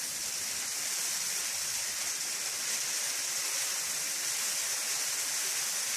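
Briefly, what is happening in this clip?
Heavy rain pouring down in a severe thunderstorm, a loud, steady hiss.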